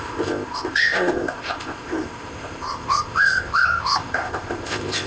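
Two-and-a-half-week-old Belgian Malinois puppies squeaking and whimpering in short high-pitched cries. A loud sharp cry comes about a second in, and a quick run of several cries follows around three to four seconds.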